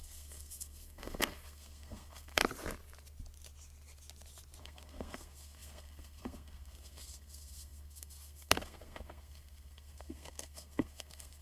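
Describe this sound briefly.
Hands squeezing and kneading a bowl of crushed, dyed gym chalk, now mostly powder with small crumbling lumps, giving irregular soft crunches and crackles. A steady low hum runs underneath.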